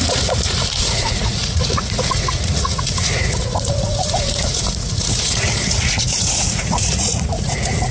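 Chickens crowded in a wire crate clucking quietly, a scatter of short clucks with one longer drawn-out note about four seconds in.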